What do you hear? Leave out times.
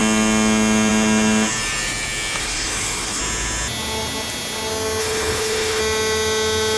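DragonHawk Mast Archer wireless rotary tattoo machine, a 3.5 mm-stroke liner, running with a steady electric hum while lining on fake skin.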